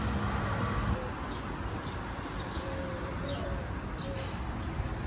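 Outdoor ambience: a low rumble that drops away about a second in, then birds chirping in short high notes over steady background noise.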